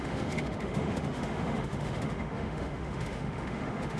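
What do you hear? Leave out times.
A car driving on a graded dirt road, heard from inside the cabin: steady tyre and engine noise, with scattered small clicks.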